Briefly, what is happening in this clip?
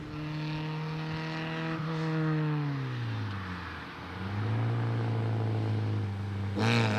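Fiat 127 race car's four-cylinder engine, getting louder as the car approaches.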